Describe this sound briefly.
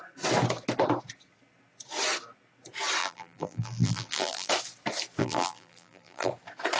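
Trading card packs and their box being handled: irregular crinkles of the pack wrappers, with taps and knocks.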